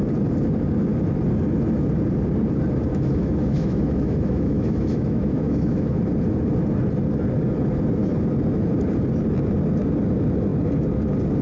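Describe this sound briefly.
Steady low cabin noise inside an Airbus A319 climbing out after takeoff: the jet engines and rushing airflow heard through the fuselage as one even, unbroken drone.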